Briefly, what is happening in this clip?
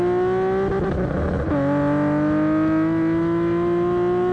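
Nissan 370Z's 3.7-litre VQ37 V6 heard through PPE long-tube headers and a Greddy Evo GT catback exhaust, accelerating hard under way.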